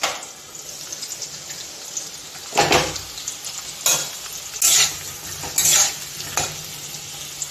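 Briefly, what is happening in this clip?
Potato chunks sizzling as they fry in oil in a metal kadai.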